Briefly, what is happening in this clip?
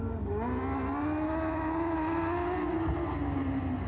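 A 1000cc winged mini sprint car's motorcycle engine running laps on a dirt oval.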